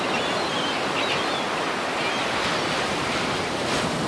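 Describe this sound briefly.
Ocean waves washing steadily, with a few short high chirps over them now and then.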